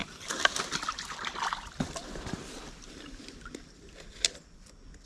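Rustling and scuffing of someone in rubber boots moving about and settling down on a muddy, grassy bank, with a few wet, splashy sounds. A sharp click stands out about four seconds in.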